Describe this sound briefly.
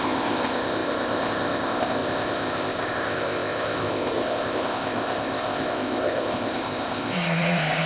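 Countertop blender running at high speed, crushing ice with coconut and milk into a smoothie.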